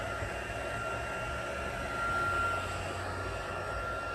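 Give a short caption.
Embossing heat tool (craft heat gun) running steadily, a rush of blown air with a thin steady whine, as it heats to melt embossing powder.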